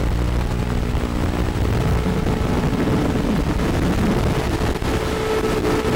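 RCX 1804 brushless motors and propellers of a 3D-printed micro quadcopter in flight: a steady motor hum that starts to rise and fall in pitch about one and a half seconds in as the throttle changes.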